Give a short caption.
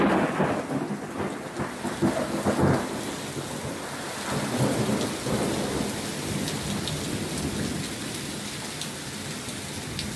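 Heavy rain pouring down steadily, with thunder rumbling through it in several louder surges.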